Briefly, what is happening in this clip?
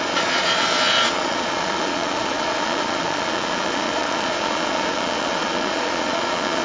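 Bench grinder with a buffing wheel running, a steady motor hum.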